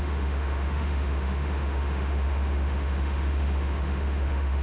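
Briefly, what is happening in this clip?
Steady engine and road drone heard from inside a moving vehicle's cabin, a deep even rumble that holds level throughout.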